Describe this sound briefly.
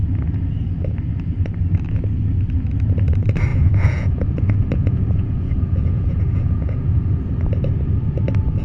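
Cabin noise of a passenger jet landing, heard through the window seat.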